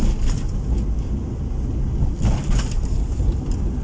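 Low rumble of a car's engine and tyres heard from inside the cabin while driving, with brief louder noises about half a second and two and a half seconds in.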